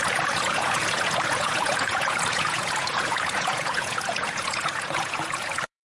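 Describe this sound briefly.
Shallow stream of water trickling, slowly fading.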